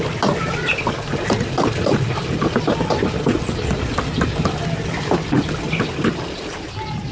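Dishes being washed by hand in a large basin of soapy water: irregular clinks and clatters of dishware with water sloshing.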